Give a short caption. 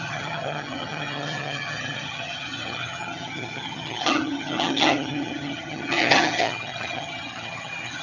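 Tata Hitachi EX70 excavator's diesel engine running steadily as it digs.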